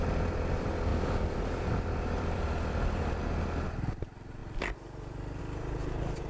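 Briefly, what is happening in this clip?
Honda Pop 110i's small single-cylinder four-stroke engine running steadily as the motorcycle rides along.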